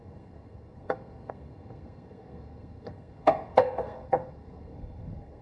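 Metal tools and engine parts clinking and knocking together as they are handled in an engine bay: a single sharp click about half a second in, then a quick run of four or five louder clanks with a short ring a little past the middle.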